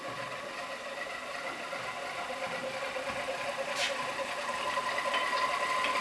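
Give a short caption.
Small electric motor spinning a Benham disc, whirring and rattling with a steady hum.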